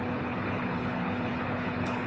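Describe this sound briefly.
Spatula scraping and clicking against an iron wok as vegetables are stir-fried.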